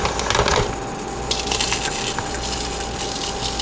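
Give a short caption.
Crisp Texas toast croutons crackling and snapping as they are broken up by hand.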